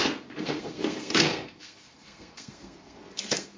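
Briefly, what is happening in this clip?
A plastic windscreen wiper cowl panel being lifted and worked loose from the base of the windscreen: scattered sharp plastic clicks and knocks.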